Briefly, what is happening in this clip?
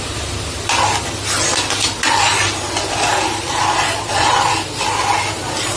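Metal spoon stirring thick tomato saar in a pan.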